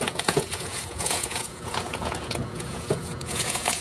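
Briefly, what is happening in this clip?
Plastic bubble-wrap packaging crinkling, crackling and tearing as a parcel is unwrapped by hand, in irregular bursts of rustles and sharp crackles.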